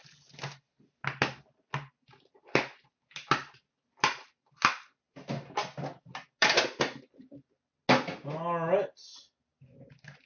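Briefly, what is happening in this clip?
Rapid, irregular clicks and knocks of a metal trading-card tin being handled and opened, its lid taken off and the card box inside lifted out.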